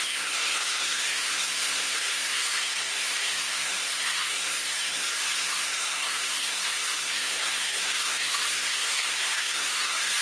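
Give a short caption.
Shower running: a steady hiss of water spraying onto the tiles of the stall.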